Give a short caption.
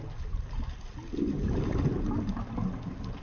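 A scuba diver's regulator underwater.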